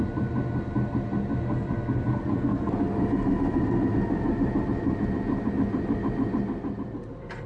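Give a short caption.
CAT D6 bulldozer's diesel engine running steadily.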